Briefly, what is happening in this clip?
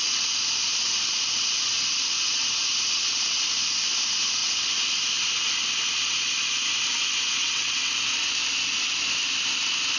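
Food processor motor running steadily with its blade churning a raw chicken, carrot and onion mixture.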